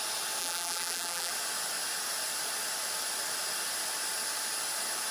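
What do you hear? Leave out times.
Shaper Origin handheld CNC router running and cutting letters into wood, with its dust-extraction vacuum running through the attached hose. A steady, even whir with a thin steady whine.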